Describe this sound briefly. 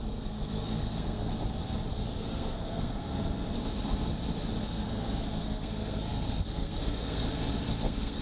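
Motorcycle engine running at a steady cruising speed, with wind rushing over the microphone.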